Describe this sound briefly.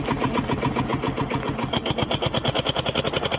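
Homemade motorised toy backhoe loader, driven by a wired electric motor, running with a rapid, even ticking from its motor and gears.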